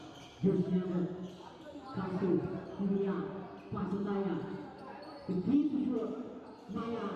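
A basketball being dribbled on a hard court floor, with players' voices calling out loudly over it in several short shouts.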